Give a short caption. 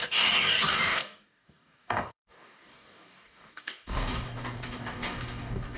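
Cordless drill-driver whirring in short bursts, between ratchet-wrench clicks and metal clanks, as bolts are run in to fit a tractor drawbar.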